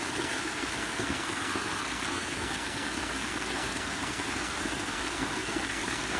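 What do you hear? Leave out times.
Shallow stream pouring over a small rock ledge in a little cascade: a steady rush and splash of running water.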